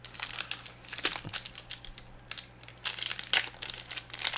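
Football trading-card pack wrapper crinkling and tearing as it is opened and handled, a run of quick, irregular crackles.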